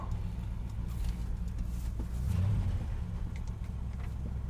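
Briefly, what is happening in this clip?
A 1968 Chevy dump truck's engine heard from inside the cab while driving, a steady low drone from the very low-geared truck.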